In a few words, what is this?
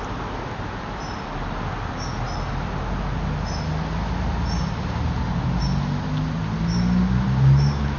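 bird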